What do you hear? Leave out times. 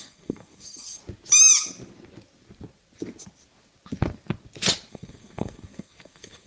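Rubber squeaky toy (a rubber eagle) squeaking.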